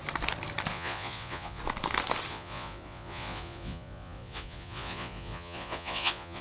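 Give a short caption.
A plastic courier mailer being torn open and crinkled by hand, with the plastic packaging inside rustling as it is pulled out.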